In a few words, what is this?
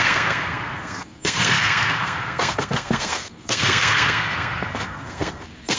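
rifle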